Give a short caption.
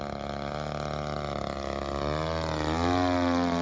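The 120cc two-stroke gasoline engine of a 105-inch Laser 230Z giant-scale RC plane, an RCGF 120, running in flight.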